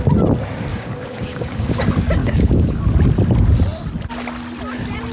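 Gusty wind rumbling on the microphone and water sloshing around a person wading in a lake, surging about half a second in and again in the middle, with faint voices.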